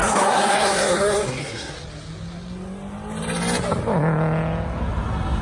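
Cars accelerating past one after another. The first engine note is loud and steady and fades about a second in. A second engine then rises in pitch, drops sharply about three and a half seconds in, and holds a steady note.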